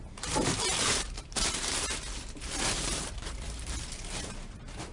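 Clear plastic wrapping crinkling and crackling as it is pulled off a telescope tube. It starts about half a second in, is loudest over the next three seconds and tapers off near the end.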